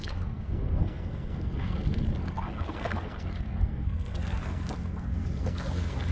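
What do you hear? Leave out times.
Kayak paddle strokes: the blades dip and splash in the sea and water slaps against the plastic hull, over a steady low hum.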